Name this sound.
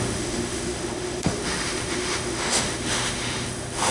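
room tone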